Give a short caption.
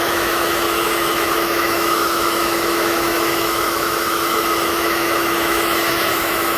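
Handheld hair dryer blowing steadily on the hair, a rush of air with a steady motor whine.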